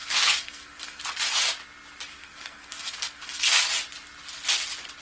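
Wrapping paper rustling and tearing in four short bursts as a small present is unwrapped.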